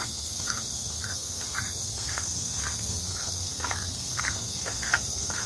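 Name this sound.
footsteps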